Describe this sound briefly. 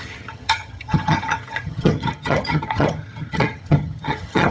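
Metal clinking and knocking as a steel axle stand's post and locking pin are handled under the car: a lone click.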